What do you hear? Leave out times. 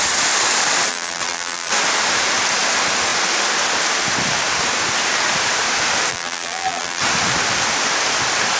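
Heavy monsoon rain pouring onto trees, leaves and ground.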